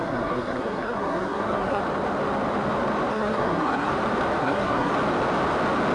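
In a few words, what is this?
car engine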